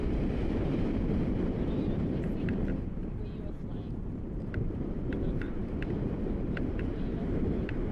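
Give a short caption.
Wind buffeting the microphone of a camera on a paraglider in flight.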